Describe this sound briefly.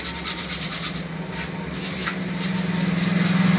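Brush scrubbing a motorcycle carburetor part in a basin of petrol: a rapid, continuous rasping.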